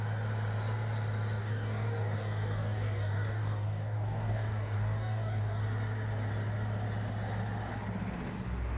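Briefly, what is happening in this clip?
Heavy diesel trucks passing close by, their engines droning loudly and steadily.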